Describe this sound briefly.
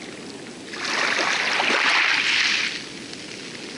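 Wooden oars of a small rowboat dipping and pulling through calm lagoon water.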